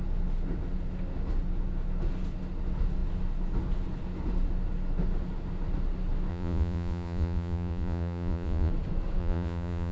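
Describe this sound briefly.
Cabin running sound of a KiHa 54 diesel railcar, with its two Niigata DMF13HS diesel engines.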